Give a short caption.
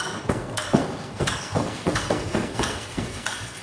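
Improvised percussion on a concrete balustrade: hands tapping and slapping the stone in a dense, fast, irregular run of knocks, some with short ringing pings.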